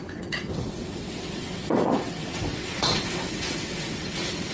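Thin-sliced beef going into a hot wok and starting to sizzle, with a spatula knocking and scraping against the wok as the meat is stirred. Two louder clacks come about two and three seconds in.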